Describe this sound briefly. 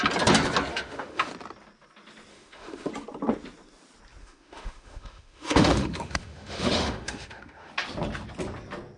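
Scrap being handled: knocks, clatters and thuds come in several bursts.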